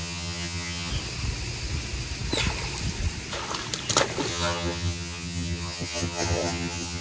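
A hooked cachama thrashing and splashing at the surface of a pond as it is pulled in on the line. It is a run of sharp splashes starting about two and a half seconds in, loudest a little after the middle, over a steady low rumble.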